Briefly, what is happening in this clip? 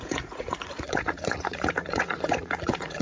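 Rottweiler eating moistened kibble from a bowl: wet chewing and smacking in a quick, irregular run of clicks.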